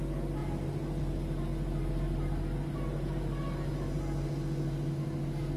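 Steady low mechanical hum with constant low-pitched tones under an even rushing noise, like engine or ventilation machinery running.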